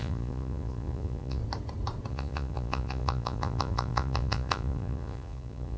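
A quick run of about twenty light, sharp clicks, roughly six a second, lasting about three seconds, over a faint steady hum.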